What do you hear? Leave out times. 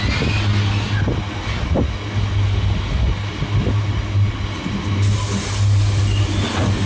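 Intermodal container wagons of a freight train rolling past steadily, their wheels knocking over the rail joints.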